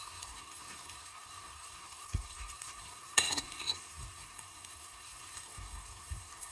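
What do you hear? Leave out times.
Oil sizzling in a frying pan as brown-sugar-coated banana halves fry, with sharp clicks of a metal fork against the pan as they are turned.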